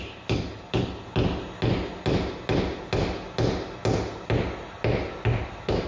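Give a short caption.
Hammer tapping a wedge down into the seam behind a granite backsplash lip.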